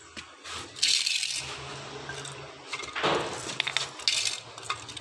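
Metal clattering and scraping as a car alternator's housing and stator are handled and set down on a wooden block, with a few sharp clinks about three and a half seconds in. A low steady hum runs underneath.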